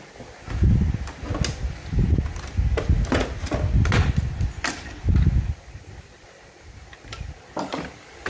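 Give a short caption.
Hands handling a cassette boombox's tape deck mechanism as it is worked loose in its plastic case. Scattered sharp clicks and knocks of plastic and metal parts.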